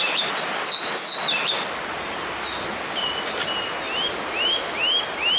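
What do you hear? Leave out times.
Male pied flycatcher singing.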